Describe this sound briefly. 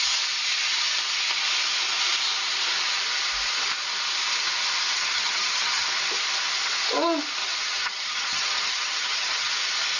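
Steak sizzling in a hot frying pan: a steady, loud hiss.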